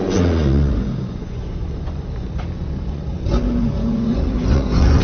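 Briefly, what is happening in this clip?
Sherp all-terrain vehicle's diesel engine running under load as it drives, its pitch wavering slightly.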